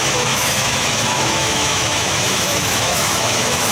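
Steady background hum and hiss with a few faint held low tones, no clear events.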